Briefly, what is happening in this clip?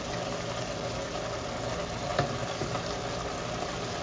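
Goat meat sizzling faintly and steadily in an open pressure-cooker pot, with a few light knocks.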